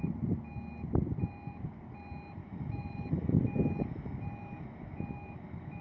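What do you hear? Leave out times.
Loaded articulated dump truck reversing, its back-up alarm beeping steadily over the diesel engine. The engine rumbles underneath, with irregular loud low surges as the truck climbs the soft ramp.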